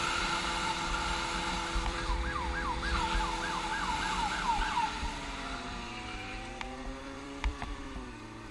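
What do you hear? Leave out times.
Motorcycle engine running hard, its pitch dropping and climbing again and again as the rider slows and accelerates through the gears, with a police siren wailing and yelping over it and wind rumbling on the microphone.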